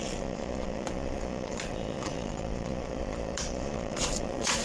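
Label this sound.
laptop disassembly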